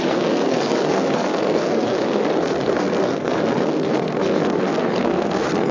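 Wind buffeting the camera microphone: a loud, steady rushing.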